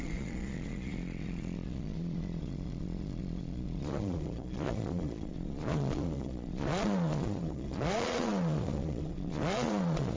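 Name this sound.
motorcycle exhaust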